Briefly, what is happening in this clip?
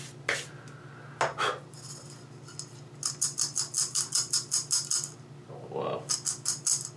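Handling noises on a workbench: scattered knocks and clicks of a plastic measuring cup, a kitchen scale and a metal tool being picked up and set down.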